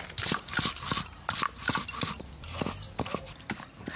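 Stone roller of a sil-nora grinding stone knocking and crushing garlic cloves and ginger on the flat stone slab, pounding them into paste: a run of irregular knocks, several a second.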